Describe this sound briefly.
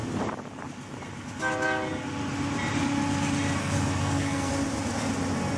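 Union Pacific diesel locomotives hauling a coal train pass close by, their engines running loud.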